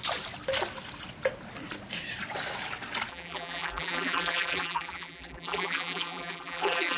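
Water splashing in a swimming pool as two people drop in and thrash about, in irregular loud bursts, the loudest near the end.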